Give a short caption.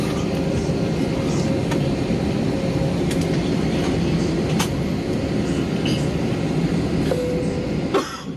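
Airliner cabin noise while taxiing: the jet engines run steadily, with loud rumble from the wheels rolling on the pavement and occasional knocks.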